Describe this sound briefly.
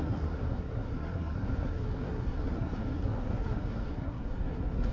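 Scania DC9 five-cylinder diesel of a Scania K280UD double-decker bus pulling hard under load, heard from inside the passenger saloon as a loud, steady low rumble. A faint high whine comes and goes over it.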